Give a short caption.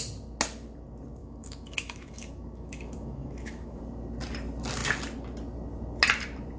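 Eggs being cracked with a knife blade and their shells pulled apart over a glass mixing bowl: scattered sharp taps and shell cracks, with several louder cracks spread through, and small clinks of shells and dishes.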